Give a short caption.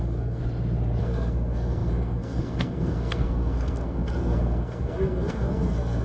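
Steady low hum of the sportfishing boat's engine running.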